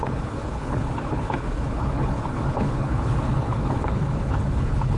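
Car driving, heard from inside the cabin: a steady low road and engine rumble with scattered light ticks.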